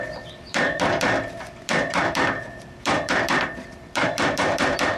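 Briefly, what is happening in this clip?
Quick runs of sharp taps on a tube tester and the vacuum tube under test, each run of a few knocks with a short metallic ring. The taps come in two spells with a quiet pause between them and one lone knock in the pause, as the tube is tapped to see whether its grid emission or leakage reading clears.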